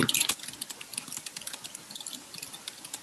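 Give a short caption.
Typing on a computer keyboard.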